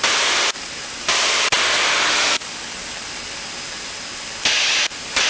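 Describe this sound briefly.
Cockpit intercom audio in a light aircraft in flight.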